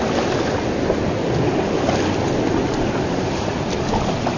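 Shallow rocky stream running fast over and between boulders: a steady rush of flowing water.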